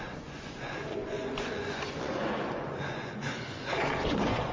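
A small metal hatch in a prison door shut with a loud bang about four seconds in, after a few seconds of faint, steady background.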